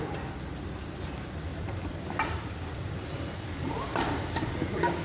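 Badminton rally: sharp pings of racket strings striking a shuttlecock, a few hits spaced one to two seconds apart.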